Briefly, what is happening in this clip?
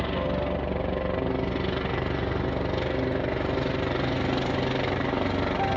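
Search and rescue helicopter flying in to land, its engines running and its rotor blades beating steadily as it approaches.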